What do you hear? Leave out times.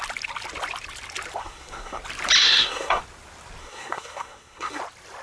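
Water sloshing and splashing as a small plastic toy sea turtle is dipped by hand into shallow water.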